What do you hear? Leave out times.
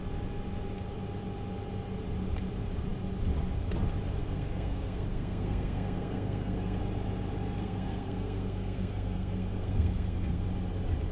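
Mercedes-Benz Citaro C2 LE city bus heard from inside while running: a steady diesel engine hum with a faint whine from the drivetrain, which has a Voith automatic gearbox, and a general road rumble.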